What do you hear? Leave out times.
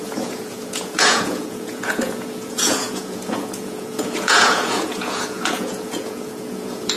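Metal spatula stirring mutton in a metal kadhai, scraping and clinking against the pan at irregular moments, over a low sizzle of the meat frying in its masala.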